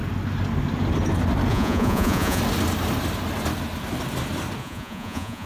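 A passing motor vehicle: a low engine hum and rushing noise that swell to a peak about two seconds in, then slowly fade away.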